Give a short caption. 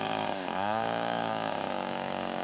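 Stihl 070 two-stroke chainsaw ripping lengthwise through a large rain tree log, the engine under heavy load, its pitch dipping and recovering over and over as the chain bites.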